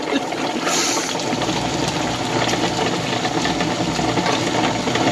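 Vegetable stew simmering in a wok, its sauce bubbling in a steady fine crackle while a wooden spoon stirs through it.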